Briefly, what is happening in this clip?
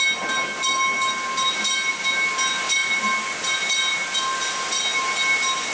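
Ride-train wheels squealing steadily on curved steel track, a thin high squeal, over the hiss of a waterfall spilling beside the cars.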